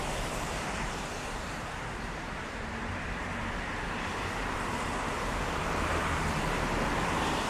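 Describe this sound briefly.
Street traffic: a steady rumble of road noise with vehicles passing one after another.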